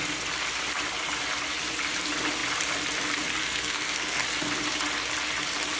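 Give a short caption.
Breaded chicken pieces deep-frying in a small pot of hot oil: a steady bubbling sizzle.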